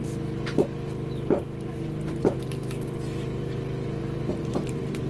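Three sharp knocks about a second apart, then two faint taps, over a steady low hum.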